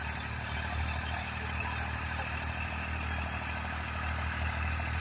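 Small engine of a homemade mini tractor running steadily under load as it pulls a plough through the soil, a low, even hum.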